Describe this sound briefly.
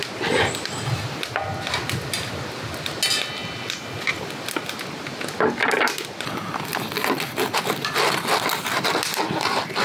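Metal spatula scraping and clinking in an iron skillet, with a run of taps and knocks as pancakes are lifted out and set down on a wooden board.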